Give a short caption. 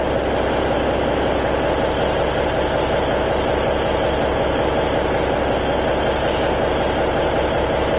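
Cummins N14 inline-six diesel in a semi tractor idling steadily while warming up after a cold start in near-freezing weather.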